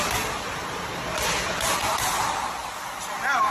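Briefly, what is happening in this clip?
Boxing gloves striking focus mitts.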